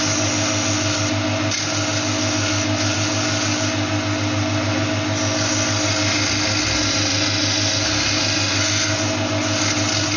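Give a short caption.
Electric belt grinder running with a steady motor hum while a steel dagger blade is ground against its abrasive belt, giving a continuous grinding hiss. The hiss breaks off for a moment several times while the motor hum carries on.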